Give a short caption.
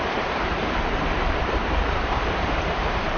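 Small creek running steadily over a shallow bed, a continuous rushing of water, with low wind rumble on the microphone.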